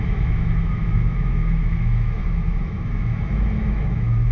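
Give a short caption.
Jeep engine and drivetrain crawling along a dirt trail: a steady low rumble, with faint higher whining sounds coming and going.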